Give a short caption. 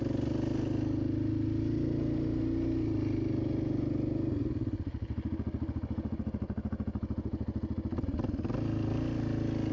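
Yamaha Raptor 700 ATV's single-cylinder four-stroke engine running under way on dirt, close to the handlebars.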